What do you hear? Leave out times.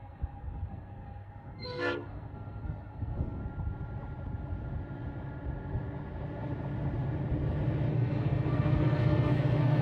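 Two Clyde/EMD G-class diesel locomotives approach and pass at speed hauling empty grain hopper wagons.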